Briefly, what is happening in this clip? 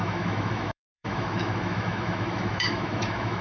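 A few sharp, scattered clicks and clinks of eating: spoon against a plate and food being handled and chewed, over a steady low hum.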